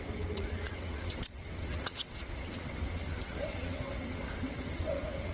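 Steady high hiss over a low rumble, broken by a few sharp clicks about a second and a half and two seconds in.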